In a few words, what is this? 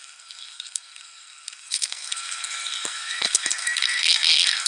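hand tools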